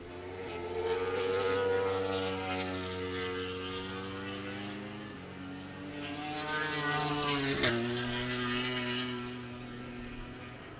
British Motorcycle Grand Prix ... moto grand prix ... free practice two ... copse ... lavalier mics clipped to sandwich box ...